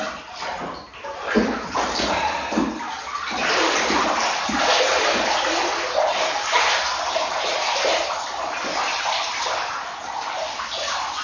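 Bathwater sloshing and splashing as a person rises out of a full bathtub, then a steady stream of water running off the body back into the tub.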